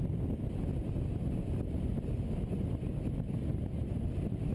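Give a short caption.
Car cruising at highway speed: a steady, loud rumble of wind and tyre-road noise on a car-mounted camera's microphone.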